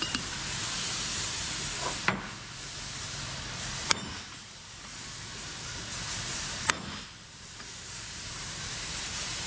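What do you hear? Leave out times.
Short-handled sledgehammer striking a steel driver plate to seat an ice-cold bearing race into the bore of a D10R final-drive gear.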